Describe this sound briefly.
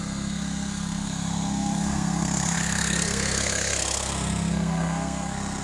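Gas pressure washer's small engine running steadily.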